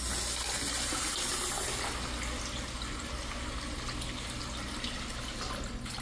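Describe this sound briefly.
A wall urinal flushing through a chrome flushometer valve.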